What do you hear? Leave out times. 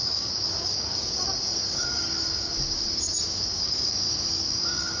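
Insects droning steadily at a high pitch, with scattered short, high bird chirps.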